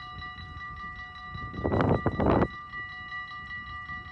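Railway level-crossing warning bell ringing rapidly and steadily, the sign that the crossing is closed for an approaching train. About one and a half seconds in, a loud rushing burst lasting under a second covers it.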